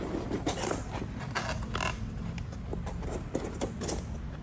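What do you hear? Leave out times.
Handling noise from a hand gripping and tilting an Asus VivoBook laptop's lid.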